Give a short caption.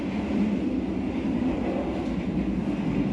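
Steady running noise of the Argo Bromo Anggrek's stainless-steel passenger car in motion, heard from inside: an even low rumble from the wheels and the moving carriage.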